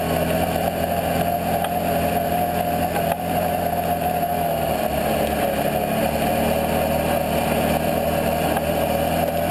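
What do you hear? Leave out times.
Can-Am Outlander 650 XMR ATV's V-twin engine running loud and steady under way, holding a fairly even engine speed with only brief small dips.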